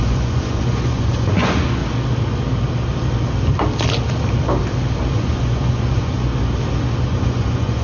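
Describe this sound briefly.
Steady low hum of commercial kitchen equipment, with about nine sharp knocks and clinks scattered through it as things are handled at the steaming steel pot.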